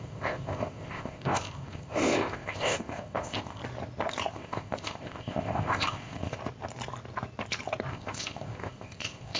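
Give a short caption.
Close-miked mouth sounds of a person eating rice and meat curry by hand: chewing and lip smacking, heard as irregular wet clicks and smacks.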